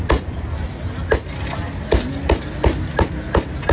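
Kitchen cleaver chopping food on a cutting board in sharp single strikes, slow at first and then about three chops a second.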